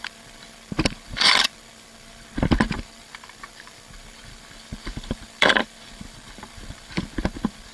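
A mountain bike rattling and clattering over bumps on a dirt trail, picked up by a bike-mounted camera. There are short sharp bursts, the loudest about one and a half seconds in, another a second later and one more near six seconds, with a few light ticks after it and near-quiet gaps between.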